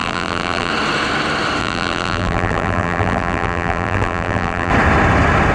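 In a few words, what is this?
combine harvester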